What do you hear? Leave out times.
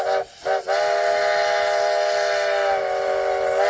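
Virginia & Truckee No. 29, a 2-8-0 steam locomotive, working past with rhythmic exhaust chuffs and steam hiss.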